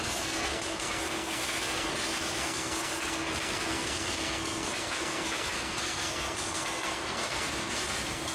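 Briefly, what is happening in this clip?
Freight train's loaded container flatcars rolling past, their wheels clattering over the rail joints with a steady rumble, and a steady hum running underneath.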